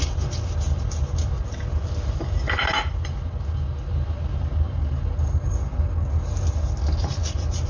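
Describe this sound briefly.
Light clicks and taps of kitchen handling as raw pork spare ribs are turned and seasoned on a ceramic platter on a stone counter.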